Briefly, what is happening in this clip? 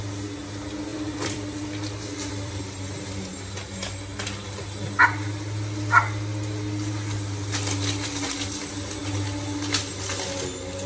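Corded electric lawn mower running with a steady motor hum whose pitch wavers slightly as it cuts grass.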